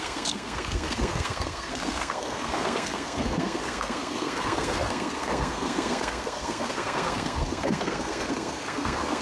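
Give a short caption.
River water running steadily, a continuous wash of flowing water.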